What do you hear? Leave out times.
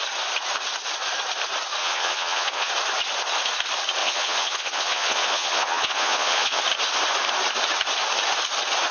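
Heavy hailstorm.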